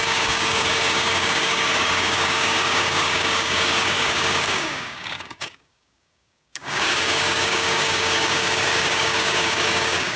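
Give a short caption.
SPAL electric cooling fan on an oil cooler switching on suddenly and running with a steady rush of air and motor hum.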